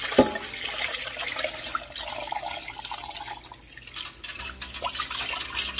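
Brine poured from a saucepan onto a raw turkey in a large stainless steel stockpot, the liquid splashing and trickling into the pot. There is a sharp knock just under half a second in.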